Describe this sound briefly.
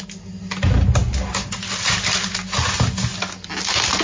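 Groceries being unpacked onto a countertop: plastic packaging crinkling and rustling.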